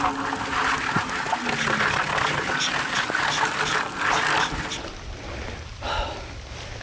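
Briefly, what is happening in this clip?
Ribbed culvert pipe dragged by hand over muddy, stick-strewn ground.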